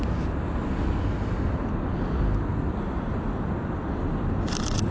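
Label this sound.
traffic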